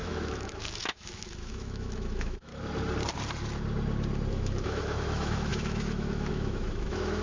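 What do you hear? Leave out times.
A car's tyre rolling over and crushing objects in a string of short clips, with cracking and crunching over the running engine.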